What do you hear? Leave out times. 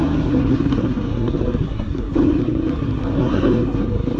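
Off-road dirt bike engine running at a fairly steady pace on a bumpy trail, heard from the bike itself, with scattered knocks and clatter.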